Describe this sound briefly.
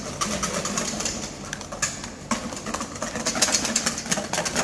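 Wire whisk beating sabayon (egg yolks, sugar and wine) in a stainless steel bowl over boiling water, a fast, steady clatter of wire against metal that eases briefly a couple of times. The whisking is kept up without stopping so the yolks don't turn lumpy while the mixture thickens.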